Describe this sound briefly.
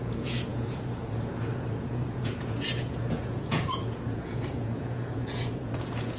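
Metal hanger hooks clicking and scraping along a steel clothes rail as hanging garments are pushed aside by hand: a few separate clinks.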